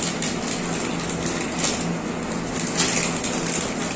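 Paper ice-cream cone wrappers crinkling and tearing as they are peeled off by hand, in quick irregular crackles, over a faint steady low hum.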